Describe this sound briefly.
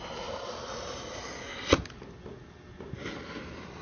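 Nib of an acrylic paint marker rubbing and scraping along the edge of a painted prop leaf.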